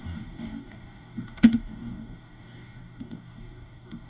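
Computer desk clicks over a steady low hum: one sharp click a little past one and a half seconds in, a softer one right after, and a few faint ones near the end.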